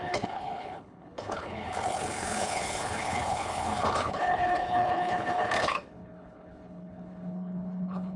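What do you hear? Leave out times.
DataCard SD260L dye-sublimation ID card printer running a print job.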